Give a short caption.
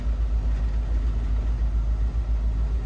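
Autosan Sancity M12LF city bus under way, heard from inside near the driver: a steady low engine and drivetrain rumble with road noise from the wet road.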